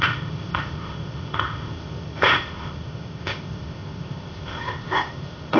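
Scattered light knocks and clinks of a glass bowl of dough and a flour tin being handled on a marble pastry board, one sharper knock just before the end. A steady low hum runs underneath.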